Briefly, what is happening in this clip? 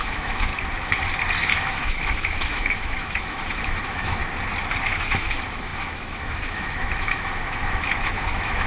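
Mountain bike ridden fast down a dirt trail: uneven low wind rumble on the camera's microphone over tyre noise, with scattered knocks and rattles from the bike over bumps.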